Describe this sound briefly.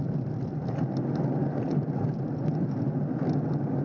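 Steady wind and road noise on a bicycle-mounted camera riding in a pack of road cyclists: air rushing over the microphone with tyre hum on the tarmac, at an even level throughout.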